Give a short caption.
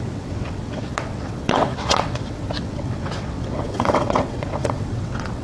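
Plastic dental floss dispenser handled, with a scatter of sharp clicks and taps.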